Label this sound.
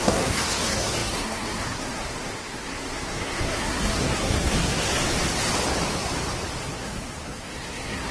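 ocean waves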